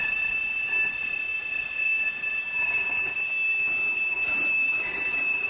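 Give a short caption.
Freight cars of a long mixed freight train rolling past on a curve, their wheels squealing against the rail in steady high-pitched ringing tones over the rumble of the cars.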